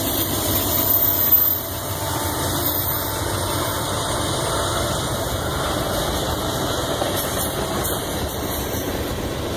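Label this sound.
train horn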